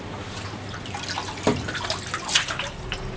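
Lake water lapping and dripping at the waterline, with a couple of short clicks about one and a half and two and a half seconds in.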